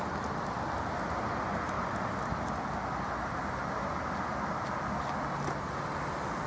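Steady road traffic noise: an even rush of passing cars with no distinct events.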